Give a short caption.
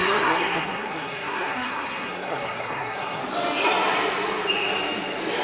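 Indistinct voices echoing in a large indoor hall, with no words clear enough to make out.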